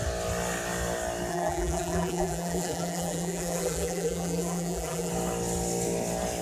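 Electric pressure washer running steadily: a motor hum under the hiss of the water jet, rinsing the cleaner off a motorcycle engine.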